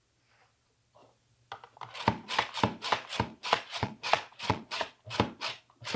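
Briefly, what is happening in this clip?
Fresh mushrooms being cut in a hand-worked vertical slicer.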